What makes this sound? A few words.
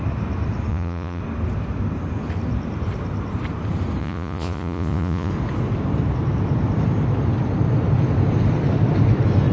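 ambient noise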